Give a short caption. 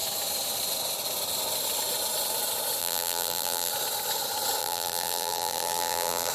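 Live-steam 16mm-scale Single Fairlie model locomotive, driven by an oscillating-cylinder steam engine, running past with its coaches.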